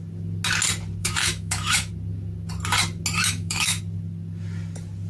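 Spoon and fork clinking and scraping against a glass dish and a metal mixing bowl as a spoonful of mayonnaise is worked off into the flour: two quick runs of about four sharp taps each, a second or so apart.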